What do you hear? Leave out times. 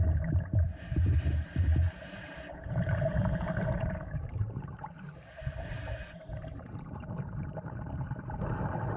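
Scuba diver breathing through a regulator underwater.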